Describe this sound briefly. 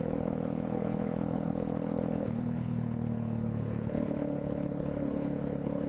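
Motorcycle engine running steadily at low speed, heard from the rider's seat.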